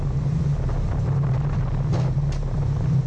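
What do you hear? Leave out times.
Sport-fishing charter boat's engine running steadily, a constant low hum, with wind on the microphone.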